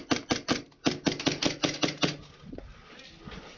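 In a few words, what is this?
airsoft pistol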